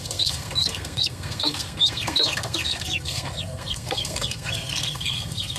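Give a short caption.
A brood of ducklings peeping continuously.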